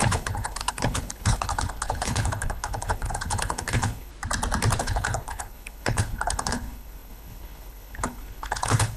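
Computer keyboard typing: a steady run of keystrokes for most of the stretch, then a pause and a few more keys near the end.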